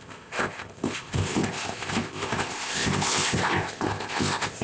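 Hot Wheels blister-carded toy cars being grabbed and pulled out of a cardboard shipping case: plastic blisters and card backs clicking, clattering and rustling against each other and the box, busier from about a second in.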